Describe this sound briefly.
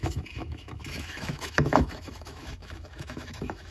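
Cardboard egg flats rustling and scraping against each other and the sides of a plastic storage tub as they are pushed into place, with a few sharper knocks.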